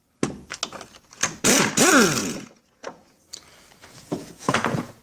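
Impact wrench run briefly on a powerhead mounting bolt: a short burst of rattling, then the motor's whine rising and winding down, followed by a few light metal clicks and knocks.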